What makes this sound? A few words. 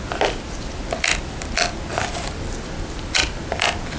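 slime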